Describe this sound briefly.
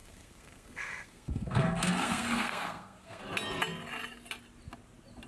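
Large aluminium cooking-pot lids scraping and clanking against the pot rims as they are lifted off.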